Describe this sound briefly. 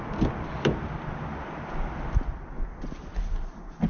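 A car's rear side door being opened and a person climbing into the back seat.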